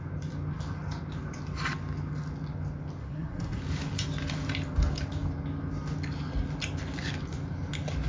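A child eating close to the microphone: chewing and lip smacking, with scattered short clicks as a plastic fork is handled in a paper food tray, over a steady low hum.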